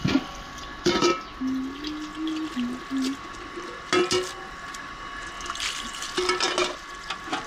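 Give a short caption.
Water running and splashing.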